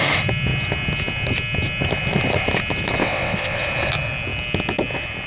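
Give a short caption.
Rapid, irregular small metal clicks and ticks of a screwdriver turning and taking the parts off a Sargent mortise cylinder lock, over a steady low hum.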